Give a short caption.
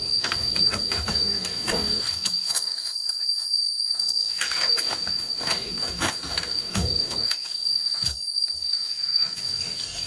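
Steady high-pitched insect drone, with scattered light knocks and rustles from bamboo fence slats being worked.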